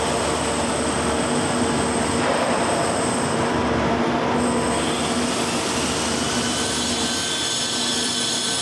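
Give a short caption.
A machine running steadily: a continuous whine with several high tones over a hiss, holding an even level.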